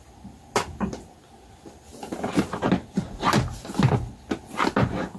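Plastic disc golf discs knocking and scraping against each other as one is slid into the disc compartment of a backpack bag and another is pulled out: a string of short clacks and rustles, most of them in the second half.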